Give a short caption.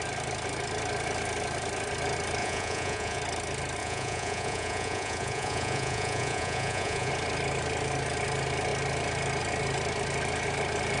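Kohler 25 HP gas engine of a Vactron vacuum excavator running steadily at idle, a continuous even drone with a fast regular pulse.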